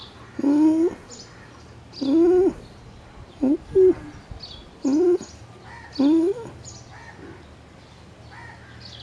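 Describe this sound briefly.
Domestic pigeon (rock dove) cooing.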